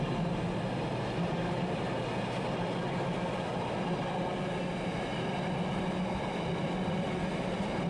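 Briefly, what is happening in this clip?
A DRS Class 68 diesel locomotive's Caterpillar V16 engine running hard as the locomotive passes at speed.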